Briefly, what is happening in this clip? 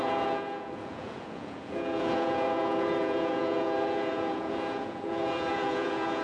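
Freight train rolling past, its cars rumbling and clattering over the rails, with a locomotive's multi-note air horn sounding.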